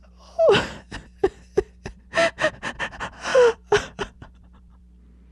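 A woman sobbing: a run of short, catching, gasping breaths broken by brief whimpering cries.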